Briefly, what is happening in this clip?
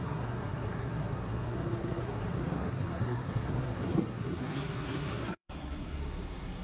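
Diesel-hauled freight train of hopper wagons rumbling past.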